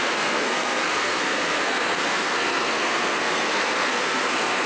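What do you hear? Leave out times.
Waterfall.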